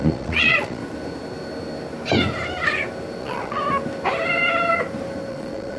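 Two male cats fighting, yowling in short cries with a longer held yowl about four and a half seconds in; the loudest cry comes sharply about two seconds in.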